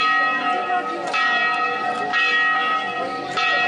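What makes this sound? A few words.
church bell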